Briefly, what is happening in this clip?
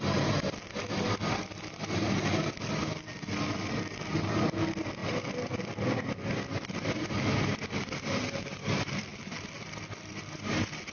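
Stick-welding arc from an 8010G cellulose pipeliner rod, run the wrong way, crackling with irregular sharp pops.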